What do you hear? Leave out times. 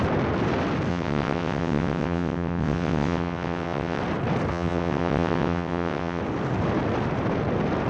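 Steady, loud road and wind rumble of a car driving, heard from inside the vehicle, with wind buffeting the microphone. It is a dense rumble with no distinct engine pitch.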